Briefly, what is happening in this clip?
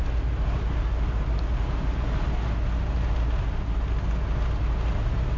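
Steady road noise of a car driving on a wet highway, heard inside the cabin: a deep rumble of tyres and engine with a hiss over it.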